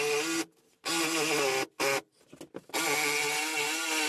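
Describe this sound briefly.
Jigsaw cutting through a kitchen worktop.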